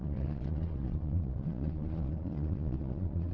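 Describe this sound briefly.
Road noise from a car driving fast on an unpaved road: a loud, steady low rumble of engine and tyres with faint small clicks.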